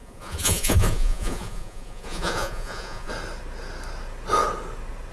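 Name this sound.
breathing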